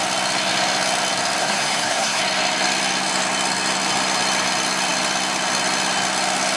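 Target Pro 35 II gas-powered walk-behind concrete saw's four-cylinder engine running at a steady speed, with no revving.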